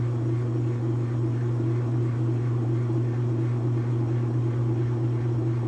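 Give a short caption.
Whirlpool (Kenmore) top-load washing machine in its spin cycle: motor and transmission running with a steady hum as the whole tub spins. The clutch has just been tightened with extra washers, and the basket now spins instead of only the agitator turning.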